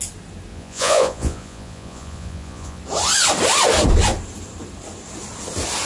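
Bedding being handled: fabric of a pillow cover and duvet rustling and rubbing in short faint bursts, the longest and loudest about three seconds in.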